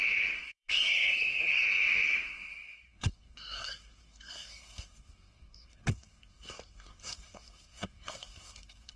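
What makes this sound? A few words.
bird of prey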